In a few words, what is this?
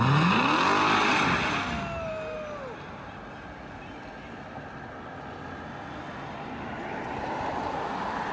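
car engine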